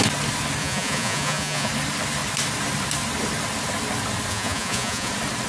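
Steady low hum of an electric cooktop under a pan of broth simmering, with two light clicks in the middle.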